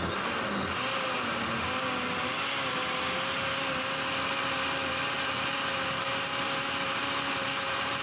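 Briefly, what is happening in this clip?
Countertop electric blender running at a steady speed, pureeing tomatoes, onion, habanero chiles and cilantro into a liquid salsa.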